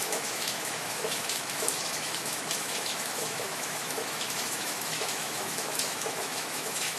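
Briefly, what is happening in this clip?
Steady rain falling: an even hiss dotted with many small, sharp drop hits.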